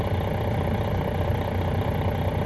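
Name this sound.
bus engine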